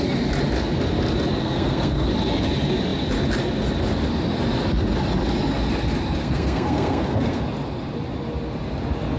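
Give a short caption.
Crotram TMK 2200 low-floor electric tram passing close by: steel wheels rumbling on the street rails and a rising electric whine that levels off into a steady high tone.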